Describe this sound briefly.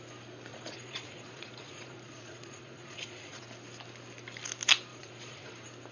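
Pit bull chewing a piece of beef jerky: quiet, irregular small clicks scattered throughout.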